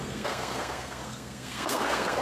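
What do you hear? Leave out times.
Small sea waves washing against a shore.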